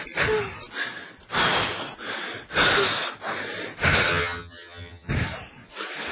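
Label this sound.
breathing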